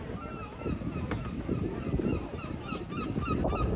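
Waterfront crowd chatter with wind on the microphone, and gulls calling over it in many short repeated cries.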